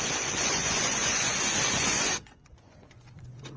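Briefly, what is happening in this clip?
A power ratchet with a six-point socket runs out 14 mm alternator mounting bolts in two runs of steady whirring.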